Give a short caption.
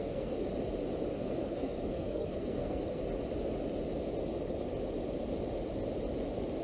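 Steady rushing of a fast, shallow stream running in whitewater over rocks.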